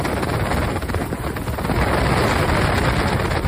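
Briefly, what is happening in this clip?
Rough, crackling rush of wind and aircraft noise on a phone microphone in flight.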